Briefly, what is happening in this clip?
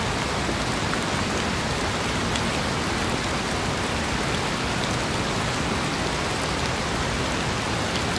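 Steady rain falling.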